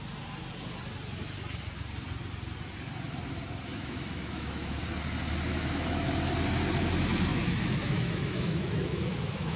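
A motor vehicle's engine and road noise, growing louder to a peak about seven seconds in, then easing off as it passes.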